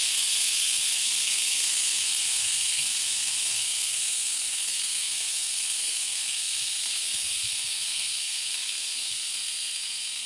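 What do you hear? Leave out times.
Pressure cooker venting its steam through the whistle vent in a steady high hiss that slowly fades as the pressure drops: the cooker is being depressurised after cooking.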